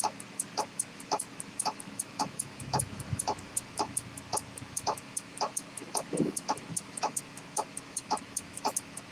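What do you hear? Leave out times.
Steady, even ticking of a c1890 pocket chronometer's detent escapement running.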